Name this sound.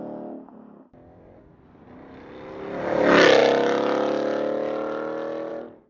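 car exhaust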